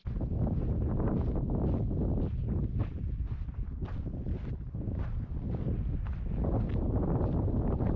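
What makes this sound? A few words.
footsteps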